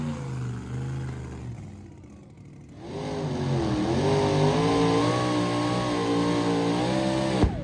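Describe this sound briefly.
Pulling vehicles' engines running hard at full throttle down the track under the sled's load, the pitch wavering and bending as the load changes.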